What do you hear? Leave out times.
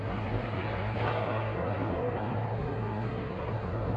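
Ice hockey rink ambience during play: a steady low hum and hiss with faint scrapes and clicks of skates and sticks on the ice.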